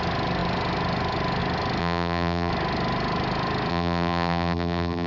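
Wheel Horse C120 garden tractor's engine idling steadily.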